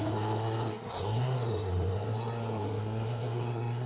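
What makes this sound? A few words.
dump truck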